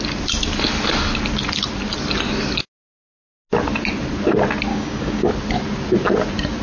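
Close-miked mouth sounds: faint chewing and lip clicks, then, after a brief dead gap, gulping swallows while drinking from a glass jar, a series of soft gulps about a second apart.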